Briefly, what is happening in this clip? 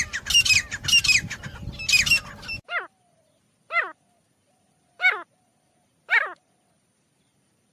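Grey francolin (teetar) calling. First comes a quick run of short repeated notes.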